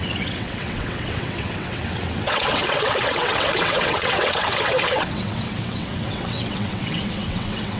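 Outdoor ambience with small bird chirps; about two seconds in, the splashing water of a tiered garden fountain comes in loudly, runs for about three seconds and cuts off abruptly, leaving the quieter ambience and birds.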